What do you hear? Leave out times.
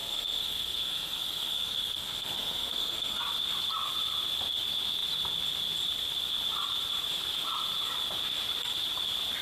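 Outdoor ambience: a steady high insect trill.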